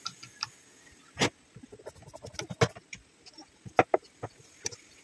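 Scattered light clicks and knocks, the loudest about one and a half seconds in, from handling a new washing machine water inlet solenoid valve and its plastic housing while fastening it with a screwdriver.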